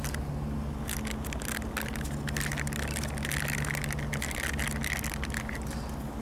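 Plastic vacuum-seal packaging crinkling and crackling as it is opened and handled, with light knocks as the spray applicators and a bottle are set down on a cloth-covered table. Under it runs a steady low hum, like a nearby engine or machinery.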